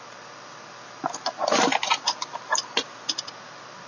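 A small cardboard trading-card box handled and opened by hand: a run of sharp clicks and short scrapes begins about a second in, the loudest near the middle.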